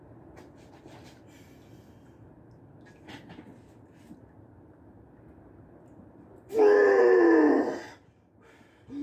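A man's loud straining yell from the effort of pressing a heavy barbell on the bench press. It comes about six and a half seconds in, lasts about a second and a half, and falls in pitch. Before it there are only a few faint clicks.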